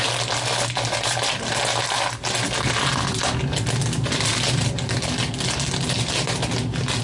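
Crinkly packaging crackling and rustling continuously as a Funko mystery mini figure is worked free of its wrapping by hand.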